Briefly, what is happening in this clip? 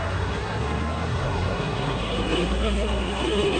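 Street traffic noise.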